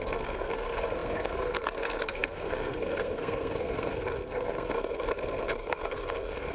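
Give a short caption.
Diamondback hardtail 29er mountain bike riding fast down a dirt trail: a steady rush of tyre and ride noise, broken by frequent small rattles and knocks as the bike jolts over the rough ground.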